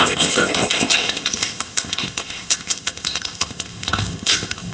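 Rapid, irregular mouth clicks and smacks: a person imitating greedy chewing, with one louder smack about four and a half seconds in.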